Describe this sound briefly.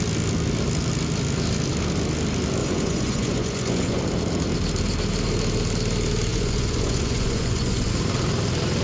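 Mini NASCAR-style go-kart's small engine running as the kart drives along, its note rising and falling as the speed changes.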